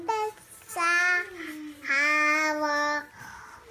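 A voice singing a wordless tune in long held notes: a short note, then two longer ones, the last held steady for about a second.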